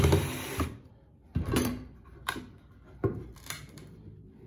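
12-volt cordless drill boring into a wooden board, running steadily and stopping about a second in. A few short, sharp knocks follow.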